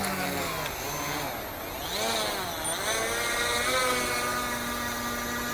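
Small brushless electric motors of an RC boat (Turnigy 2822 1400kV) whining under throttle, the pitch rising and falling several times, then holding steadier from about halfway.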